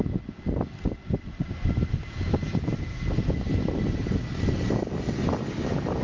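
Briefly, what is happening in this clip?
Jet engines of a Jet2 Boeing 737 running at high power as it rolls fast along the runway past the listener.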